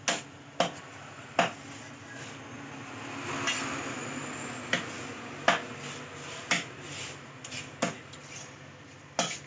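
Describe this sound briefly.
Meat cleaver chopping raw chicken on a thick round wooden chopping block: about fifteen sharp chops at irregular intervals, some in quick pairs.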